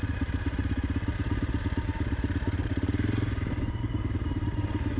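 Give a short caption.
Honda CRF300L's single-cylinder four-stroke engine running under way on a trail ride, a steady pulsing note.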